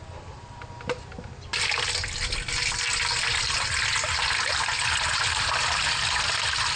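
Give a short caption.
A stream of water pours and splashes into a steel bowl holding cut catfish pieces.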